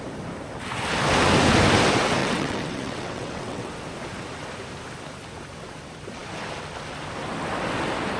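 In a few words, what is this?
ocean waves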